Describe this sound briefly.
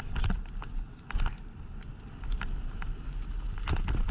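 Mountain bike running fast down a gravel trail: tyres rolling and crunching on loose gravel, wind buffeting the microphone, and frequent clicks and rattles from the bike over bumps.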